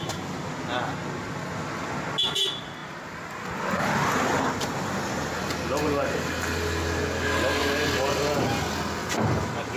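Indistinct background voices over general street noise, with a brief high horn-like tone at the start. There are two sharp knocks about two and a half seconds in and another just before the end.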